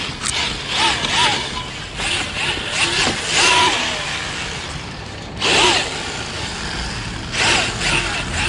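Brushless motor of a 1/10 scale Redcat Gen8 Scout II RC truck whining in repeated short throttle bursts, its pitch rising and falling with each burst, with the tyres scrabbling over loose gravel and shell.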